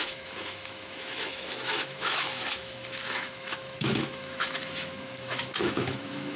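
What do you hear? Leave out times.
Foam packing end caps being pulled off a metal NAS enclosure: scraping and rustling of the foam.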